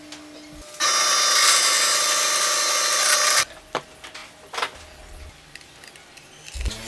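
Benchtop drill press boring into a plywood block: a steady high whine that starts abruptly about half a second in and stops abruptly some two and a half seconds later. Afterwards come a few faint knocks of plywood pieces being handled.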